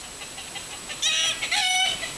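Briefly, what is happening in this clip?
Rooster alarm calls.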